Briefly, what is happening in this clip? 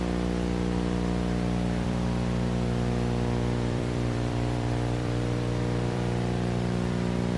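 Steady electrical mains hum, a low buzz made of many evenly stacked tones, over a constant hiss. It neither changes nor stops.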